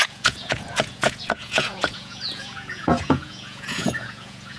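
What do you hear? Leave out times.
Wooden pestle pounding in a stone mortar, knocking against grilled chicken pieces, chili and shredded green mango.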